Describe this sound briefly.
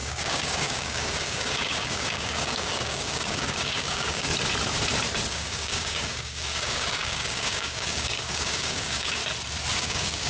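Thin plastic shopping bag rustling and crinkling as it is handled and sunglasses with their hang-tags are pulled out, with a few brief pauses.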